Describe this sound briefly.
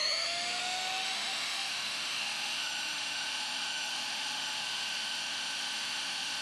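A 12-volt cordless drill spins the shaft of a Hyundai Ioniq's electric drive motor, turning it as a generator.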